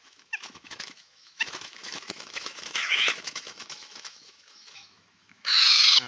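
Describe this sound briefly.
A black-naped oriole flutters and thrashes while being grabbed by hand inside its wire cage: wingbeats and rattling of the cage.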